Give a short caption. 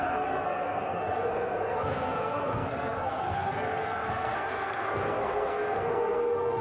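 Live sound of an indoor basketball game: the ball bouncing on the hardwood court amid shouting voices from players and spectators, echoing in the gym hall.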